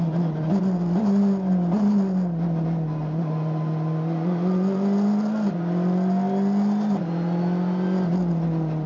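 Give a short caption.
Rally car engine heard onboard, its note rising and falling repeatedly with throttle and gear changes.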